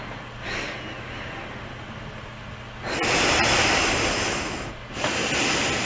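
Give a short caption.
A person breathing slowly and audibly.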